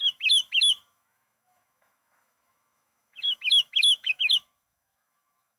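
Sooty-headed bulbul (kutilang) calling loud and sharp: a quick run of three or four short whistled notes at the start, then a longer run of about six notes some three seconds later.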